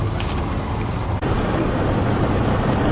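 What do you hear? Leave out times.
Steady low rumble of idling boat engines, with wind noise on the microphone.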